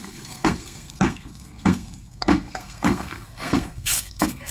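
Footsteps on brick paving: a regular series of short, sharp taps, about one every 0.6 seconds.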